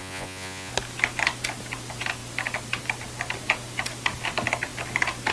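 Typing on a computer keyboard: a quick, irregular run of key clicks, several a second, as a short chat message is typed.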